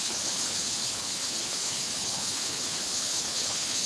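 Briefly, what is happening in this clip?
Canal water rushing and churning as it pours through the gates of the Greater Thal Canal head regulator, a steady noise of turbulent white water.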